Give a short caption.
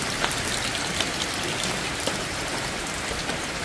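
Steady rain falling, an even hiss with faint scattered drop ticks.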